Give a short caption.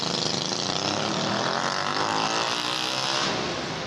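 A motor vehicle driving past in the street.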